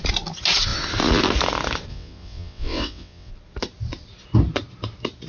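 Paper pamphlet rustling as it is handled for about two seconds, with one sharp click, then a few scattered light clicks and taps of things being handled in a cardboard box.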